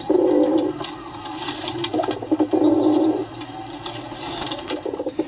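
Pigeons cooing: a run of low, throaty coos one after another, with faint high chirping above them.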